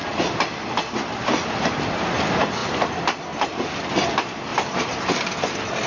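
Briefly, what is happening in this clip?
Eastern & Oriental Express passenger carriages rolling past close by: a steady rumble of wheels on track with a running stream of clicks as the wheels cross rail joints.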